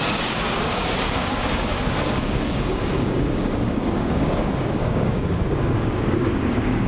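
Boeing 757-200 jet engines passing low overhead on landing approach: a loud, steady rush whose high end fades over several seconds as the jet moves away. Wind buffets the microphone near the end.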